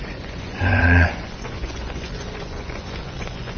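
A short, low, flat-pitched hum, like a man's closed-mouth "mm", about a second in. It sits over a steady outdoor background with a thin high-pitched drone.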